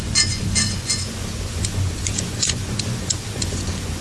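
Light metallic clicks and small ringing clinks as old radio parts are handled, irregular, the sharpest one about two and a half seconds in, over a steady low hum.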